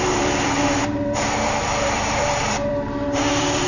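Airbrush spraying thinned acrylic paint: a steady hiss of air that breaks off twice for a moment as the trigger is let off and pressed again, giving three short bursts.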